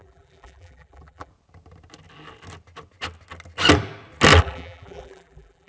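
Assembly hardware being handled and fitted into the side of a racking cabinet: scattered light clicks and rubbing, then two louder knocks about three and a half seconds in, half a second apart.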